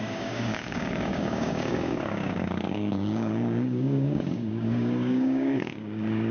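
Mitsubishi Lancer Evolution rally car's turbocharged four-cylinder engine accelerating hard as it passes and pulls away. The revs rise through a gear, drop briefly at a gear change about five and a half seconds in, then climb again.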